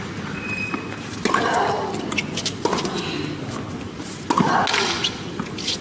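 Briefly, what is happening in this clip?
Tennis rally on a hard court.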